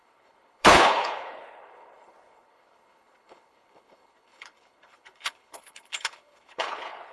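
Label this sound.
rifle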